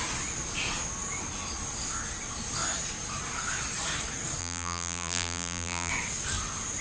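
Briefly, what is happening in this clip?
Steady high-pitched drone of insects, with faint short chirps now and then.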